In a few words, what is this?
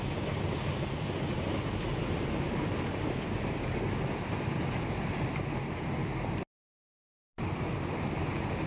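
rock crusher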